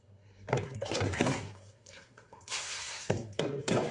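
Water splashing and pouring in several loud bursts, about three, as dishes are washed by hand with water from a bucket. A steady low hum runs underneath.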